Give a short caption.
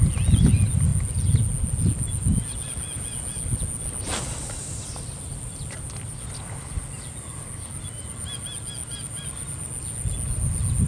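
Outdoor rural ambience beside a water channel: a steady high-pitched whine, three spells of low rumbling, and faint short bird-like calls now and then.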